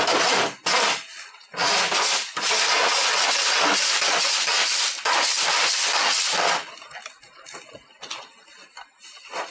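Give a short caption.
Body file rasping back and forth over an aluminum body panel, filing off the stub of a welded-on pull nail.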